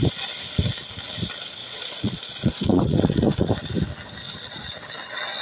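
Stick (shielded metal arc) welding on a steel pipe joint: the electrode's arc crackles and hisses steadily. Irregular low rumbles come and go, loudest near the start and around the middle.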